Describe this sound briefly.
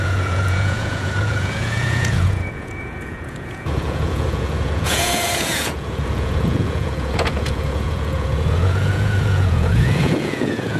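Honda Gold Wing's flat-six engine running as the touring motorcycle rides slowly around and pulls up.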